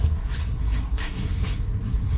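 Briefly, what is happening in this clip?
Hammer-and-scraper knocks on the Tesla Model S 85 battery pack's penthouse cover.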